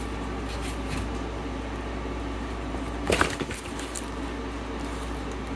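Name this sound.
room hum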